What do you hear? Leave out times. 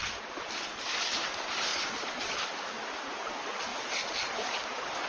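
Rustling of leaves and branches as someone moves and handles gear in undergrowth: repeated short swishes over a steady outdoor hiss.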